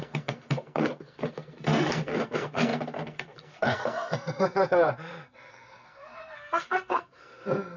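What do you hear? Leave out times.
A man laughing in disbelief: long runs of breathy, rapid laughter broken by short drawn-out exclamations.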